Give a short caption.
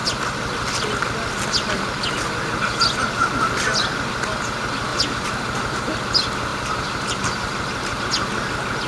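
Outdoor background ambience: a steady hum with many short, high chirps scattered irregularly through it.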